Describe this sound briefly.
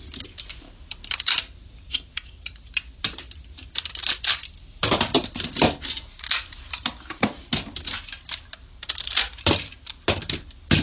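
Hard plastic parts of a DX Kyuranger robot toy being pulled apart, turned and snapped into place: irregular clicks, clacks and light rattles.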